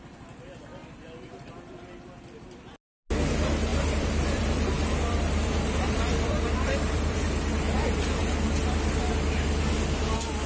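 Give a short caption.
Steady drone of a boat's engine heard from on board.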